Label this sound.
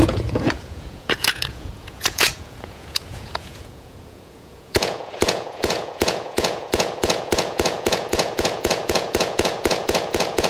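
rifle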